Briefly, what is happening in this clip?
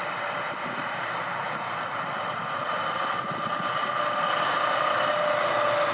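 Heavy eight-wheeled military rocket launcher trucks driving by, their engines and drivetrains running with a steady whine over loud rumbling noise.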